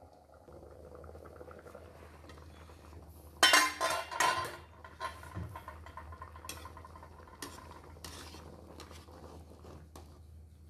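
Kitchen dishes and utensils clattering, loudest in a burst of knocks about three and a half seconds in, then lighter scattered clinks. A low steady hum runs underneath.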